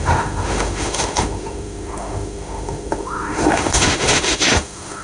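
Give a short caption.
Chopped green capsicum pieces dropping from a hand into a stainless steel bowl of diced onion: light scattered pattering and small clicks.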